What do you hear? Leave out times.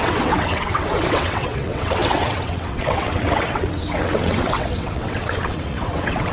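Shallow floodwater sloshing and splashing, in a run of short repeated swishes.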